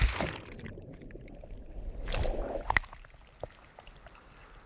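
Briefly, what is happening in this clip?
Ocean surf washing over and around a camera held at water level: breaking waves and foam come in irregular loud surges, with quieter sloshing between them. At times the camera goes under the water.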